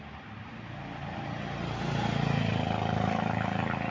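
Honda CB350 single-cylinder motorcycle approaching at speed and passing by, its engine note growing louder to a peak two to three seconds in, then easing slightly near the end.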